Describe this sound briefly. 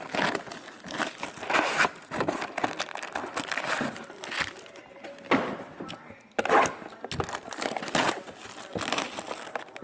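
Plastic box wrapping and foil card packs crinkling and tearing as a sealed box of trading cards is unwrapped and opened, in a run of irregular rustles and rips.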